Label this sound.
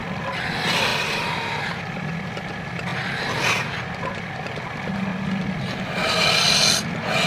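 wood lathe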